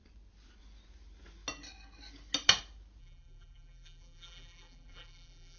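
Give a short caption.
Close-miked chewing of a mouthful of roast potato.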